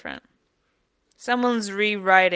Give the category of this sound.
Speech > Solo speech